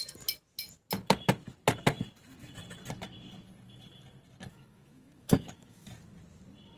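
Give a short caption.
Hammer tapping small nails into the plywood stock of a homemade wooden rifle, with metallic clinks from the strap and pipe.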